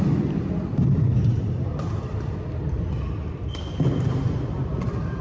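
Badminton rally: several sharp racket strikes on the shuttlecock, each followed by a dull echo in a large sports hall. The loudest comes right at the start and others follow about a second apart, with thuds of players' footfalls.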